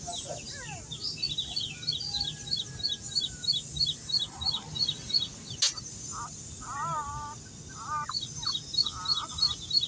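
A bird chirping a short high note over and over, about four times a second, with a few other wavering calls in between. One sharp click a little past the middle is the loudest sound.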